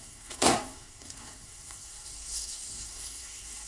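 Stuffed paratha cooking in oil on a hot non-stick tawa, worked with a metal spatula. There is a short loud scrape about half a second in, then a soft sizzle, with a brief hiss near three seconds.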